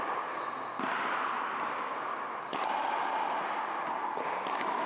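Racquetball rally: a hollow rubber ball cracking off racquets and the wall, three sharp hits about two seconds apart, echoing in a large hall over a steady hiss.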